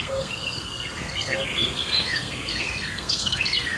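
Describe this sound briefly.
Many small birds singing and chirping in overlapping calls throughout.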